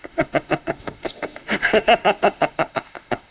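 A young man laughing hard, a long unbroken run of quick ha-ha pulses that peaks about one and a half seconds in.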